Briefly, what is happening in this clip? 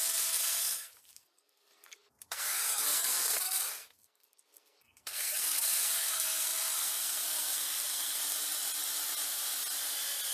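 Dewalt 20V MAX XR cordless chainsaw cutting through a thick rhododendron branch, its electric motor and chain whining under load. It runs in separate spells on the trigger: two short ones.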